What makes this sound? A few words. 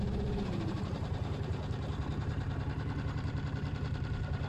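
boat motor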